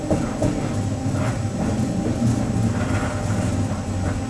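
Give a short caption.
Detroit People Mover car's linear induction motor whine, its pitch falling steadily as the train slows toward a station, with a few light clicks from the guideway.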